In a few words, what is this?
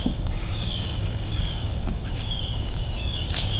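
goats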